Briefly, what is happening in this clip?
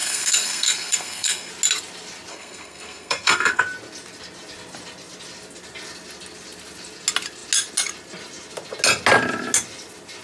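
Metal wok spatula striking and scraping a steel wok while stir-frying chicken in sauce.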